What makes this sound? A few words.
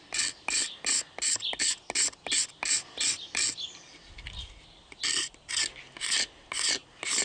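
axe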